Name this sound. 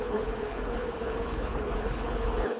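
honeybee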